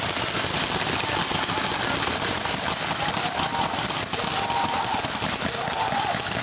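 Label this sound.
paintball marker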